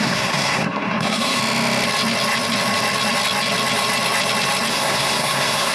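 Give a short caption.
Wood lathe running with a steady motor hum while a hand-held turning chisel scrapes a groove into a spinning hickory spool. The scraping breaks off for moments several times as the tool comes off the wood.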